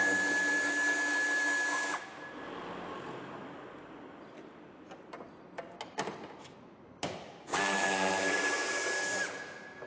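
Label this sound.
air ratchet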